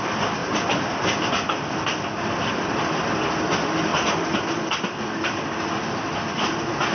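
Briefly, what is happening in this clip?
Slow-moving passenger train heard from inside a coach, its wheels clattering and rattling over the joints of rough, poorly kept track, with a faint steady hum underneath.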